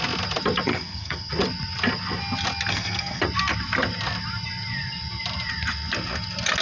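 Scattered light clicks and knocks, with one louder sharp clatter about six and a half seconds in; no engine is running.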